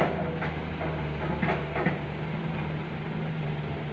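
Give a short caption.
Excavator's diesel engine running steadily as it loads soil into a dump truck, with scattered knocks and clatter from the work.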